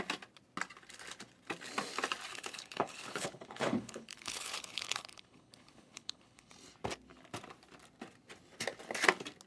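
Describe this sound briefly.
Foil trading-card packs and their box wrapping crinkling and tearing as they are handled, in irregular short rustles with small knocks as packs are set down.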